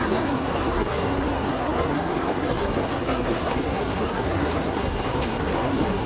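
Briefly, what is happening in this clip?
A vintage train running along the track, heard from inside its driver's cab: steady running noise of wheels on rails and the engine.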